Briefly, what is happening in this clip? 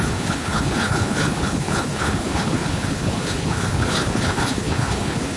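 Pencil scratching on paper in many short, quick strokes, faint, as a small eye is drawn and filled in.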